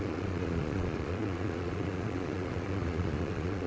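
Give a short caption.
Clipsal Airflow wall exhaust fan running steadily: an even rush of air from the blades over a low motor hum.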